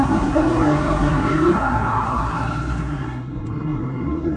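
BMW 340i's turbocharged B58 straight-six pulling hard from inside the cabin. The revs climb and drop back with quick upshifts at the start and just under two seconds in. About three and a half seconds in the throttle eases off and the engine note settles.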